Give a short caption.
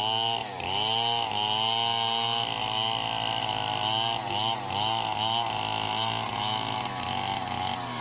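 Stihl chainsaw ripping a log lengthwise along the grain.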